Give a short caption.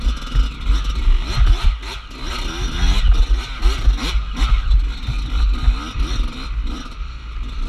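Enduro dirt bike engine revving up and down as the bike is ridden over a rough, bumpy trail, the pitch rising and falling again and again. Wind buffets the on-bike microphone, and the bike knocks and rattles over bumps.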